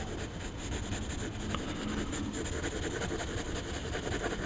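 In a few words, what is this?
pencil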